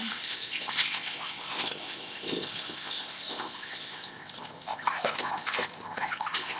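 Kitchen faucet running into a stainless steel sink while whole crabs are rinsed under it. From about four and a half seconds in, crab shells clatter and knock against the steel sink and pot.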